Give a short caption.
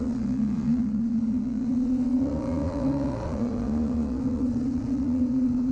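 BMW S1000R inline-four engine under way at speed, holding a steady, fairly high note.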